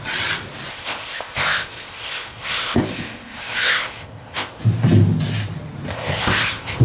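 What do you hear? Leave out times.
Hand trowel scraping and smoothing wet cement render across a wall in repeated, irregular strokes.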